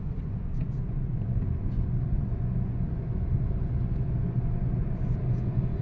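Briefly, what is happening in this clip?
Steady low rumble of a car driving along a paved road, heard from inside the cabin: engine and tyre noise.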